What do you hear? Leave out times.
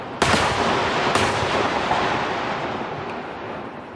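Aerial firework shells bursting in a professional display.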